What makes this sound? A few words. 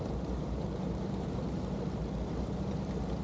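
engine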